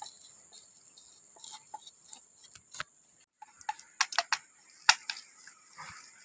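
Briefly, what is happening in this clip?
Wooden pestle tapping and scraping in a mortar of pounded chili paste as it is scooped out: scattered light clicks.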